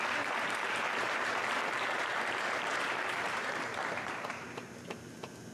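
Seated audience applauding, a dense steady clapping that dies away about four and a half seconds in, leaving a few last scattered claps.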